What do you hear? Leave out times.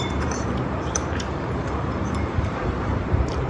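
A metal spoon and chopsticks clinking against a ceramic bowl while eating. There are scattered light clinks.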